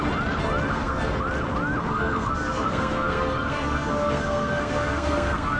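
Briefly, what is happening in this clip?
Police siren in a fast yelp.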